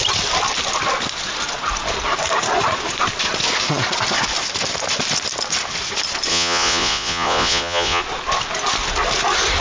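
A vizsla and two other dogs playing rough on crusty snow: irregular scuffling and crunching of paws, with brief dog vocal sounds.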